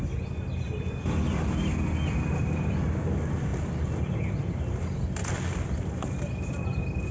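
Outdoor ambience under trees: birds calling with short, high whistled notes now and then, over a steady low rumble on the microphone that grows louder about a second in. A single sharp click sounds about six seconds in.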